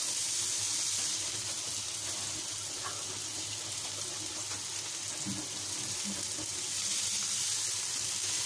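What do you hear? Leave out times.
Diced onion sizzling in olive oil in a nonstick frying pan, sautéing over the heat. It is stirred now and then with a silicone spatula.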